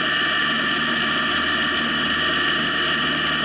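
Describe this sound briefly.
Honda CB750 motorcycle engine running at a steady cruise, its pitch easing down slightly and rising again, over an even rush of road noise.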